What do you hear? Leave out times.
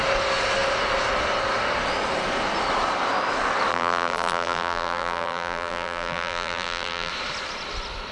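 Boeing KC-135 Stratotanker's four CFM56 turbofan engines at take-off power as the jet rolls, lifts off and climbs out overhead.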